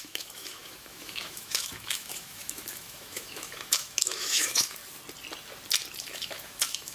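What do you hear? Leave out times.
Close-up wet eating sounds: soup-soaked chicken pulled apart by hand, with chewing and sucking, made of many short wet clicks, squelches and crunches in an uneven stream.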